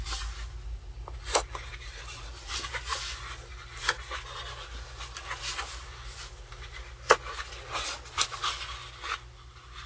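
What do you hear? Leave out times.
Thick glossy pages of a large hardcover photobook being turned by hand: faint paper rustling and sliding, with light ticks and taps as pages flip over and settle.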